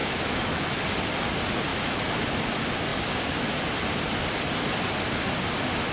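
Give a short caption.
Steady, loud rush of water.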